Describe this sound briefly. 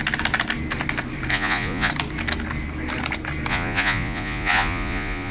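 Typing on a computer keyboard.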